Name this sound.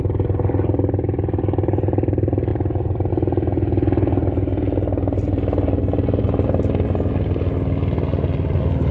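engine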